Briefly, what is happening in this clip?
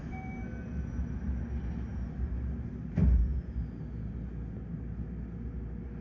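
Subway train standing at the platform, heard from inside its cab: its equipment hums steadily.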